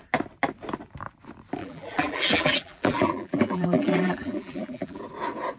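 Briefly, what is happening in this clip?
Ribbon being pulled through a thick stack of journal pages: paper rustling.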